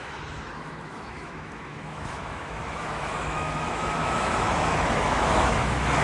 Sounds of a busy road